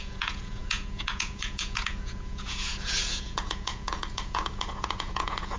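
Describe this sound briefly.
Fingernails tapping on a small hard handheld object.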